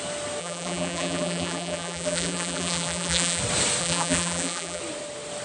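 Steady fan or blower rush with a constant hum. It grows louder about three seconds in, under faint voices in the background.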